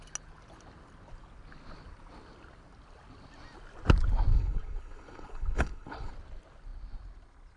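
Small waves lapping at the shoreline with wind buffeting the microphone, and two loud knocks, one about halfway through and another a second and a half later.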